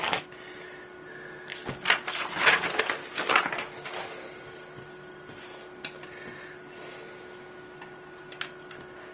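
Paper instruction sheets rustling as they are handled and moved, in two bursts, followed by a couple of light clicks.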